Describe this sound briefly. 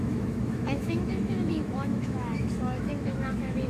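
Steady rumble of a moving South Shore Line electric commuter train heard from inside the passenger car, with faint passenger voices at times in the background.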